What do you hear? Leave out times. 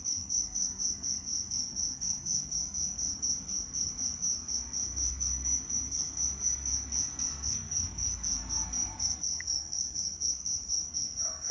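Insects chirping in a steady, rapid high-pitched pulse.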